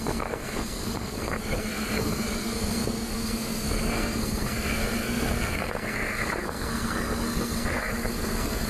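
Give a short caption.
TBS Discovery quadcopter's electric motors and propellers running in flight, heard up close from the onboard camera as a steady, slightly wavering drone.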